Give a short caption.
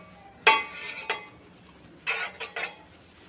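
A spoon clinking against a steel bowl and scraping around a flat non-stick pan as butter is scooped in and spread. There are a dozen or so sharp, short-ringing clinks scattered throughout, with a few longer scraping strokes.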